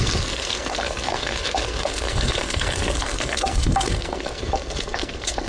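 Beaten egg poured from a stainless steel bowl into smoking-hot oil in a thin pan, sizzling and bubbling with scattered crackling pops, and a knock about three and a half seconds in.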